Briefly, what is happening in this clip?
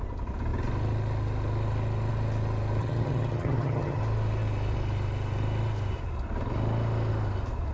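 A 176 cc ATV engine running while the machine is ridden, loud and steady.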